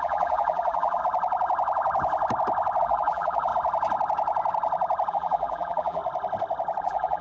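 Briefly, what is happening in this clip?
A loud, steady alarm-like buzzing tone that continues without a break.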